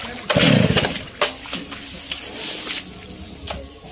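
A Stihl MS 660 two-stroke chainsaw being pull-started: one sharp pull on the recoil starter, the engine turning over briefly with a fast rattle but not catching.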